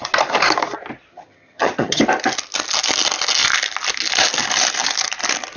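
Wrapper of a pack of football trading cards crinkling and tearing as it is ripped open by hand, with a brief pause about half a second in before a longer stretch of dense crinkling.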